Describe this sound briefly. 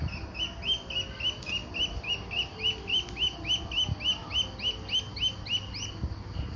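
Duckling peeping.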